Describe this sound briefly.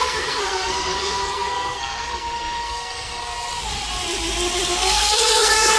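Two radio-controlled racing speedboats running flat out, their electric motors giving a whine that slides up and down in pitch with the throttle. It swells.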